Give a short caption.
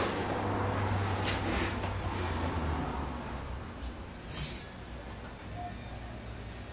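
A vehicle passes.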